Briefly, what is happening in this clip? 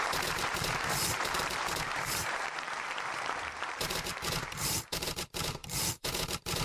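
Theatre audience applauding.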